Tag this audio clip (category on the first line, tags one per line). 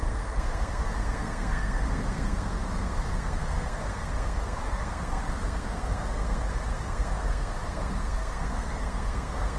Soundscapes > Nature
phenological-recording
alice-holt-forest
soundscape
raspberry-pi
nature